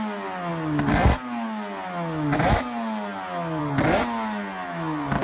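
Suter MMX500's V4 two-stroke racing engine being revved on a stand: a sharp blip of the throttle about every second and a half, the revs falling away after each one before the next blip.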